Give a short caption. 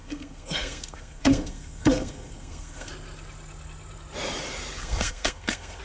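Hand tools knocking on front-axle parts while the steering knuckle is fitted and its bolts started.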